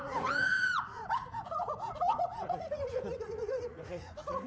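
A person screams twice, high and held, in the first second, then breaks into shrill, wavering laughter that tails off.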